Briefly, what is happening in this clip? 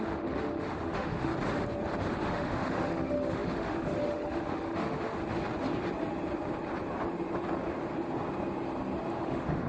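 Zillertal Railway steam train running along the narrow-gauge track, heard through an open carriage window, with the wheels clattering over the rails.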